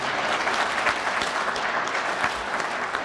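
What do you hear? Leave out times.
An audience applauding.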